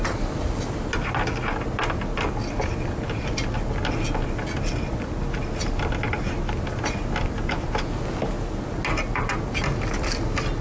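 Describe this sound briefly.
Screwdriver turning the mounting screws of a Cooler Master Hyper 212 Evo CPU cooler against its bracket.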